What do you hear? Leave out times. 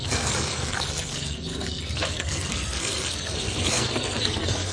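Young KUB kampung chickens calling and clucking, mixed with the rustle of a plastic feed bag as feed concentrate is poured into a feeder tray.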